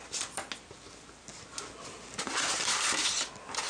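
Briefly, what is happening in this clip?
Scored cardstock being folded and its creases pressed flat with a bone folder: paper rustling and the folder scraping along the fold lines in irregular strokes, with a few sharp clicks.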